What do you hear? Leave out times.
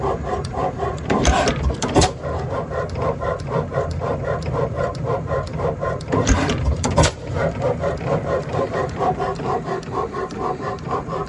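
1903 Columbus 8 hp camstopper hit-and-miss engine running, its valve gear and governor making a rapid, even clatter while it coasts.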